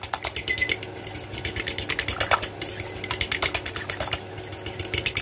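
Metal fork beating a raw egg in a ceramic bowl: quick, rhythmic clinking taps of the tines against the bowl, several a second.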